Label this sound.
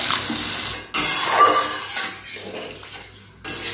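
cooking pan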